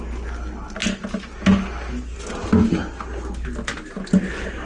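About five sharp clacks and knocks, two of them loud, as gloved hands handle a grease-coated drain snake cable over a plastic bucket of debris cleared from a clogged kitchen drain.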